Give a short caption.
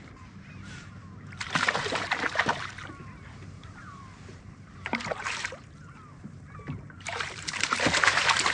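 Water splashing as a hooked kahawai thrashes at the surface beside the boat and is scooped into a landing net. It comes in three bursts.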